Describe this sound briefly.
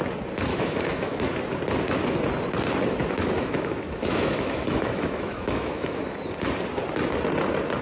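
Fireworks and firecrackers going off.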